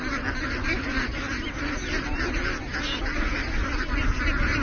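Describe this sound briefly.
A large flock of domestic ducks quacking together in a dense, continuous chatter.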